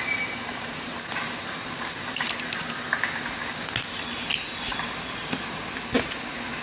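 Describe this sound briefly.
Small steel tool parts being handled and fitted together: scattered sharp metal clicks and clinks of hex bits, an extension bar and a small ratchet.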